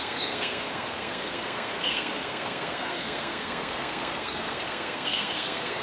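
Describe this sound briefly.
Steady rushing background noise, like falling water, with birds chirping in short high calls scattered throughout.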